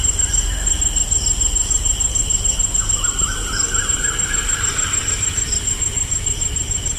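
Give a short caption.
Night chorus of crickets trilling steadily in a high, continuous ring.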